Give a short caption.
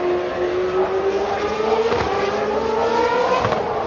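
GP2 race car engine, a Mecachrome V8, running.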